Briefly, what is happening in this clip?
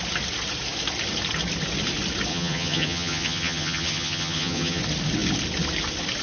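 Small waterfall trickling and splashing steadily down a rock face into a shallow pool.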